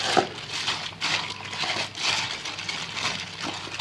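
Disposable plastic glove crinkling and wet skin squelching as a raw whole chicken is rubbed with marinade in a plastic bowl, in uneven swishes and scrapes.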